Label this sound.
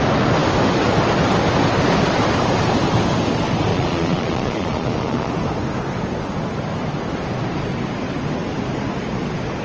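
creek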